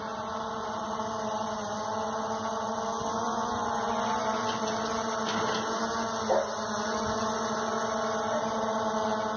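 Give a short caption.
SJRC F11 Pro quadcopter's four brushless motors and propellers buzzing steadily in flight as the drone hovers.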